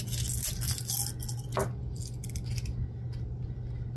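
Small seashells clinking against a glass jar as they are handled, with a sharper clink a little under two seconds in as a small glass jar is set down on the table. A steady low hum runs underneath.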